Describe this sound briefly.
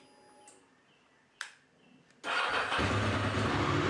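2005 Ducati Monster 620's air-cooled L-twin: a quiet steady hum at key-on.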